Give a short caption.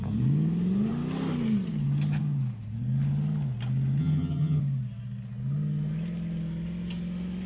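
Jeep Grand Cherokee engine revving under load as it climbs a steep, loose rocky slope.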